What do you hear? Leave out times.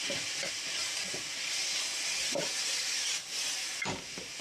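Pork and vegetables, bean sprouts just added, sizzling steadily as they stir-fry in a frying pan, while a metal ladle stirs them and knocks against the pan now and then.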